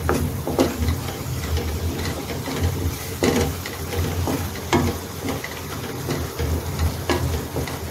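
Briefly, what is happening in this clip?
A spatula scraping and knocking against a nonstick kadai as spice masala is stirred and roasted.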